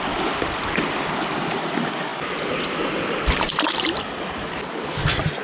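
Shallow river flowing over stones, a steady rush of water, with a short burst of sharp splashing and rustling a little past the middle as a redbreast sunfish is released back into the water.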